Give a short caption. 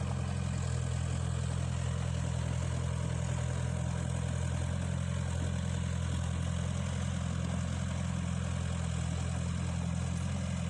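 Caterpillar E70B excavator's diesel engine running steadily with a low, even drone.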